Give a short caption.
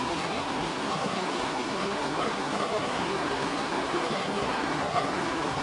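Whitewater rapids of a fast mountain river, class 4 to 5, a steady rush of churning water.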